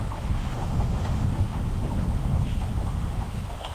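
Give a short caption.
Shallow river water rippling and trickling over the riverbed, with many small splashing sounds, over a steady low wind rumble on the microphone.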